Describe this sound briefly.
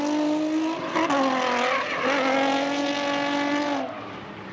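Several drift cars running together in tandem, their engines revving up and down hard over and over while the tyres squeal through the slides.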